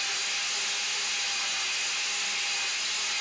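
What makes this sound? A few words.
blender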